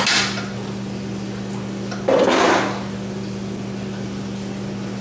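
Electric pressure cooker's lid being unlatched with a click and lifted off, with a louder clatter of lid and metal a little over two seconds in. A faint steady hum runs underneath.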